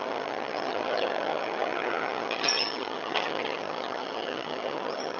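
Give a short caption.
Steady outdoor background noise over a river.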